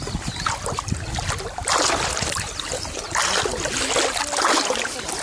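Legs wading through knee-deep water, sloshing and splashing with each stride, a surge of splashing every second or so.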